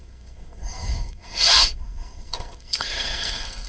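A single brief, sharp burst of a person's breath or voice a little before halfway, with a short falling pitch at its end, over faint handling noise.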